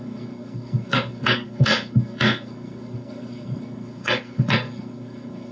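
Chef's knife slicing through peeled eggplant and striking a bamboo cutting board: five quick chops about half a second in, then two more near the end.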